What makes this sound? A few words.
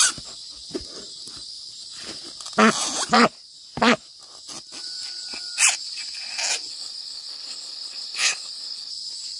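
insects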